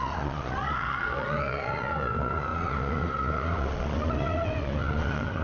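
Roller coaster riders screaming on Expedition Everest, several long held screams rising and falling and overlapping, over a steady low rumble of the moving train.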